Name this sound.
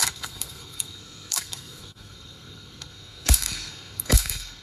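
rifle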